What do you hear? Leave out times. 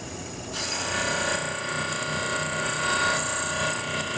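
Bench grinder wheel spinning with only a steady hum.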